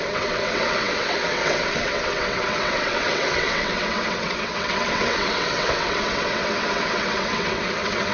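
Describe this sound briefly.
Electric hand mixer with dough hooks running steadily while working a crumbly dough in a stainless steel bowl, with a few short knocks.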